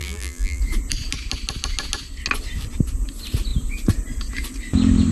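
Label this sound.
tool strikes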